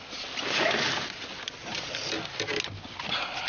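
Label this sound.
canoe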